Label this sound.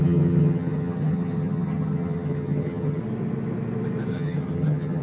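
bus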